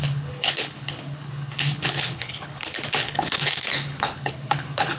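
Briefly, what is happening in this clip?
Steel spoon beating an egg mixture in a steel bowl.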